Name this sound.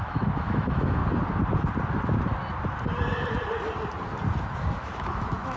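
horse hooves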